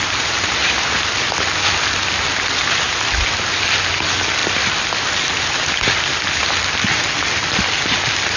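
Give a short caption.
Light rain falling on a shallow stream and wet leaf litter: a steady soft patter with many scattered drop ticks. A couple of sharper clicks stand out.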